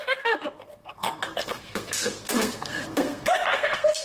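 A man laughing and snickering, with a few short, breathy noises in the middle before the laughing voice returns near the end.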